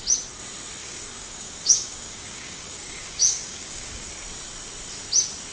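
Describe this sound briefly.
Outdoor nature ambience.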